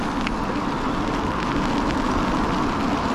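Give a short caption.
Steady road noise from an e-bike riding a rain-wet street: tyres hissing on wet pavement under the hum of traffic, with passing cars swelling the noise several times.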